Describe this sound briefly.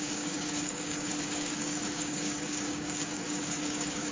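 Chicken and spring onion dumplings frying in oil in a nonstick pan: a steady sizzle with fine crackling, over a steady low hum.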